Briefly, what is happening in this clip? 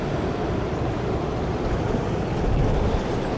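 Yoshino River water rushing steadily.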